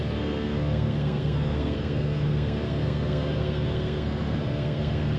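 Super Cub light aircraft's piston engine and propeller droning steadily in cruise, heard from inside the cabin with wind rush over the airframe.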